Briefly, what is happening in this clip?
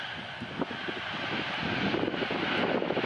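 Twin jet engines of a UPS Boeing 767 freighter during touchdown and rollout on the runway.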